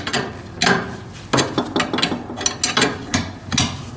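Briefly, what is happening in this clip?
Stainless steel tubing and compression fittings being handled and fitted.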